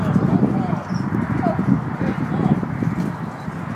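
Indistinct chatter of several people's voices, steady throughout, with a few faint short squeaky glides above it.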